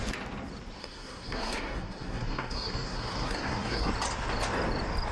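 Wire mesh being handled and pressed down over a wooden frame: rattling and scraping with a few sharp clicks, over a steady low rumble. Crickets chirp steadily, several short chirps a second.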